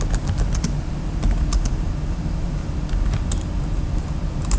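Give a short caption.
Computer keyboard typing: irregular keystrokes in short clusters as a terminal command is entered, over a faint steady hum.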